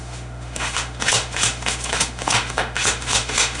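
A deck of oracle cards being shuffled by hand: a quick run of crisp card slaps, about four a second, starting about a second in.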